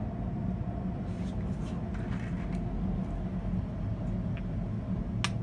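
Steady low hum of the workshop, with a few light metallic clicks as a glowing 8mm bar is slid into the hole of a rotary hot shear, and a sharp metal strike right at the end as the shear is hit.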